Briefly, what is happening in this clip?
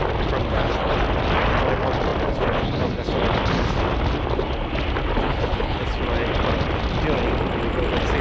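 Wind buffeting the microphone of a camera riding on a moving electric unicycle: a steady, loud rushing noise, heaviest in the low end.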